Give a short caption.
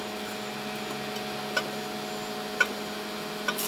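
Hamilton Beach microwave oven running with a steady hum.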